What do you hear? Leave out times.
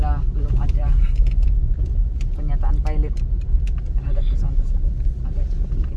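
Inside the cabin of a car driving over a rough, wet dirt road: a steady low rumble of engine and tyres, broken by frequent short knocks and rattles as the car jolts over the ruts.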